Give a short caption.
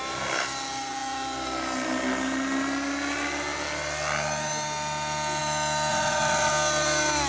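Align T-Rex 700 nitro radio-control helicopter in aerobatic flight: its two-stroke glow engine and rotor blades whine continuously, the pitch swooping up and down again and again.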